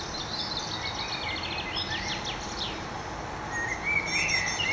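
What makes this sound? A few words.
songbird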